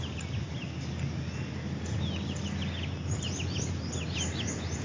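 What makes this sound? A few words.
bird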